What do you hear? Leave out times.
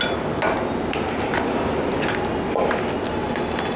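A serving utensil clinking and knocking now and then against a glass bowl and the pan as thick crab masala is spooned out: about half a dozen short, light clinks spread through, one or two with a brief glassy ring.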